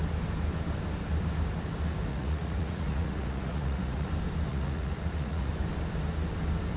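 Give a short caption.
Steady low hum of a jetliner cabin in cruise flight: an even, unbroken rushing drone, with a faint thin high tone held steady above it.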